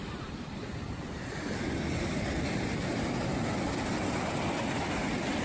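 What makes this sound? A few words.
ocean waves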